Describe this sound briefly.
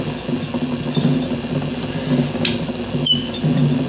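Kitchen sink faucet running water onto a sharpening stone while a straight razor is rinsed under the stream, with a few sharp metallic clicks and taps from the blade.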